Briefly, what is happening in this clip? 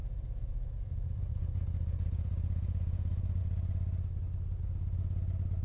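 Moto Guzzi V7 Special's 850cc air-cooled transverse V-twin engine running under way.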